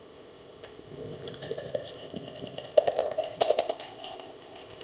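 Beer being poured from an aluminium can into a glass mug. It builds from about half a second in to a loud run of glugs around two and a half to three and a half seconds in, then trails off.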